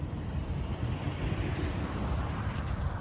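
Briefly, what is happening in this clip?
Passing road traffic: a steady rumble of tyres and engines.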